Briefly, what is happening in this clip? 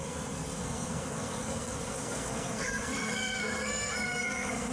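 A colony of honeybees buzzing over the open top bars of a hive, a steady, even hum.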